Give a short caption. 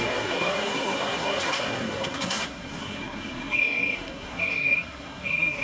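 JCB Loadall telehandler's diesel engine running under load, its pitch rising and falling as the machine works a concrete mixer bucket into a pile of aggregate.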